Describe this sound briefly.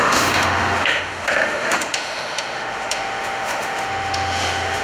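A plasma TV power-supply circuit board being handled on a workbench.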